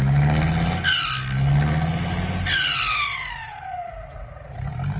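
Loaded diesel dump truck revving hard as its wheels spin in slippery mud without getting out. A high whine rises briefly about a second in, and another falls steadily in pitch from about two and a half seconds in as the revs drop away.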